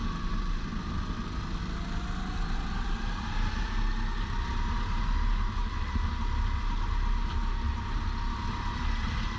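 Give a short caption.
Racing kart engine heard from the driver's seat.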